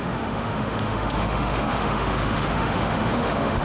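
City bus pulling in to a stop, its engine rumble growing louder about a second in over steady street traffic, with a thin high tone in the second half.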